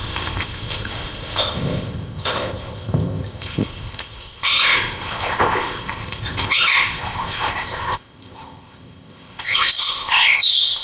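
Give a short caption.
Wet red-collared lorikeet flapping and shaking its wings at its bath, in about six short loud bursts.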